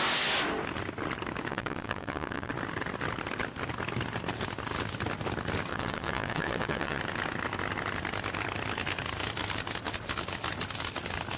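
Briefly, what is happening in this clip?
Drag-racing cars at full throttle: loud, continuous engine noise with a few short, louder blasts along the way.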